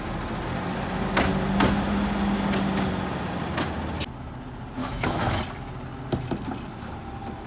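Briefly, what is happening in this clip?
Natural-gas automated side-loader garbage trucks running at the curb as their hydraulic arms lift and dump wheeled trash carts. The hydraulic pump hums while a cart is raised, and there are sharp knocks and bangs as the carts are shaken out into the hopper and set back down.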